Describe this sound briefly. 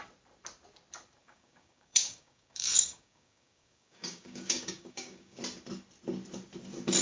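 Socket ratchet clicking in short runs, with clinks of metal tools and hardware, as the nuts are run down on the bolts that hold a Snapper mower-deck spindle.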